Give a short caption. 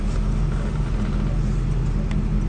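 1968 Chevrolet Impala SS 396's 396 big-block V8 running at a steady speed, heard from inside the cabin as an even low drone with no revving.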